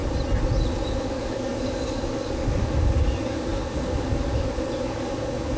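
Outdoor background noise: a steady low drone under uneven gusts of low rumble on the microphone, with a few faint high chirps.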